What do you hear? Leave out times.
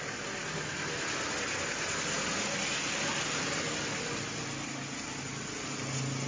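Engine of a motor vehicle running close by on the street over traffic noise.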